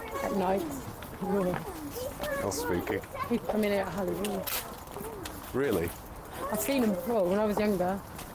Efford Walk Two: Graveyard by night - Graveyard by night